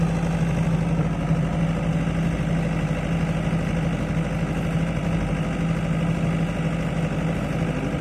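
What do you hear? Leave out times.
Diesel generator set running at a steady speed, a constant unbroken engine drone with a strong low hum.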